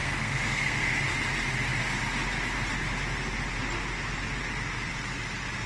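Heavy diesel truck engine idling steadily, with a steady higher hiss over it, slowly growing fainter.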